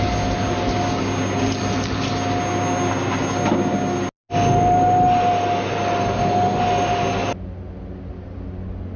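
Vacuum cleaner running steadily with a high whine as its hose and floor nozzle clean a tiled floor. A brief gap interrupts it about halfway, and it cuts off suddenly about seven and a half seconds in, leaving a quieter low hum.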